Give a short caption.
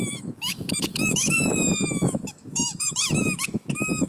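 A rubber squeaky toy ball chewed by a Shiba Inu, squeaking over and over in quick clusters. Many of the squeaks fall slightly in pitch, with a few stretches of low rough noise beneath them.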